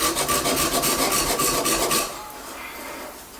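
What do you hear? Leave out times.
Japanese double-edged ryoba saw cutting across the grain of a wooden spoon blank in quick, even strokes. The strokes pause briefly.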